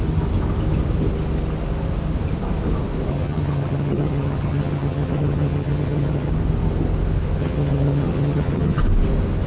St, Linden, Randburg, South Africa - End of 2017 Celebrations
New Year Fireworks displays from private homes around North Western Johannesburg. Wind, dogs barking, fireworks and a light aircraft taking the aerial view of the celebration of the passing of 2017. Piezo EM172's on a Jecklin disc to SD702
January 2018